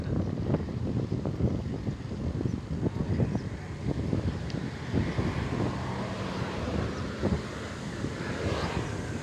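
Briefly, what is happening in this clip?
Wind buffeting the microphone of a phone riding on a moving bicycle, a gusting rumble that swells and fades, mixed with tyre and road noise.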